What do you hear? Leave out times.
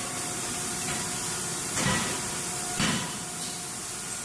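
CNC die forging hammer striking a glowing-hot steel auto part, about a dozen sharp blows at uneven intervals, some in quick pairs. A steady machinery hum and hiss runs underneath.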